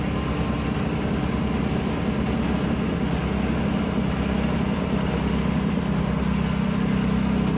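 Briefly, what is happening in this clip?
Petrol-engined tamping rammer (jumping-jack compactor) running and pounding in a rapid, steady rhythm as it compacts the soil fill of a house floor.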